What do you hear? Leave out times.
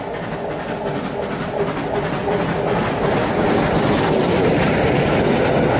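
Ol49 steam locomotive hauling a train of passenger carriages through a station without stopping: the noise builds as it approaches and is loudest.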